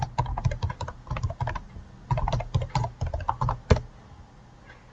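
Typing on a computer keyboard: two fast runs of keystrokes with a short pause between them, ending in one louder click just before four seconds in.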